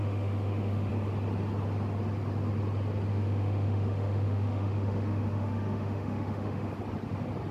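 Steady low hum under an even hiss from the shop's running cooling equipment (air-conditioning and freezer units), constant throughout with no distinct events.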